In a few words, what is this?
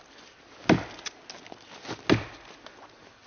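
axe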